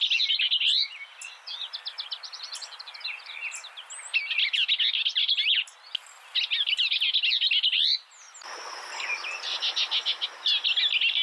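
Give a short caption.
Bell's vireo singing.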